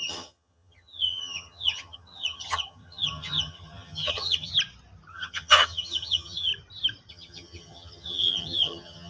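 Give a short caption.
Chickens peeping and clucking.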